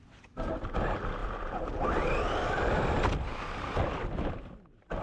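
RC car driving, heard from a camera mounted on the car: a motor whine that rises and falls over wind and tyre noise. It starts under half a second in and cuts out briefly about four and a half seconds in before resuming.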